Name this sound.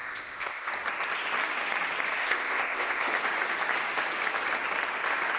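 audience applause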